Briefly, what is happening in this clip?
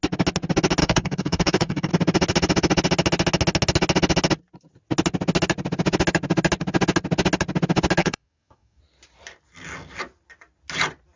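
Antler handle being abraded: a few sharp ticks.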